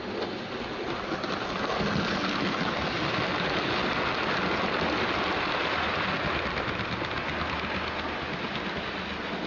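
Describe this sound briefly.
Bachmann OO-gauge model trains running on the layout track, the wheels rolling and rattling over the rails. It is loud as a rake of coaches passes close, dies down for a while.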